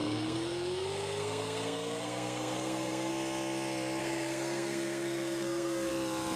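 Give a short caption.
Gas-engined pulling truck running at full throttle as it drags a weight-transfer sled.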